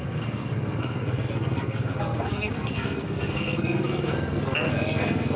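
Indistinct chatter of market shoppers over a motorcycle engine idling steadily, with one sharp knock near the end.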